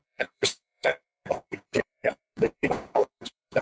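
A man's voice on a video call breaking up into short clipped fragments, several a second, with silent gaps between them. The connection is dropping out, so the speech is unintelligible and the audio is really choppy.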